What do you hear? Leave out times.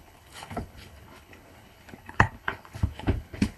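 26-day-old puppies chewing and tearing at raw meat on rib bones, an irregular run of small clicks, snaps and wet chewing sounds, with paws scrabbling on a plastic crate.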